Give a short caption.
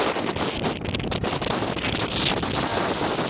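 Strong wind blowing across the camera microphone, loud and gusting unevenly.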